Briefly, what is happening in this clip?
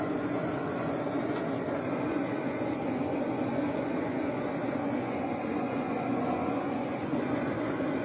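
Hose-fed gas burner torch burning with a steady rushing noise as its flame singes the skin and hair of hoofed animal legs.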